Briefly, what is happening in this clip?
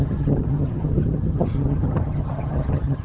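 Wind buffeting the microphone: a steady low rumble.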